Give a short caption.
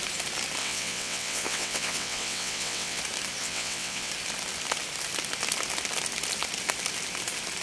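Steady rain, an even hiss dotted with many small ticks of individual drops.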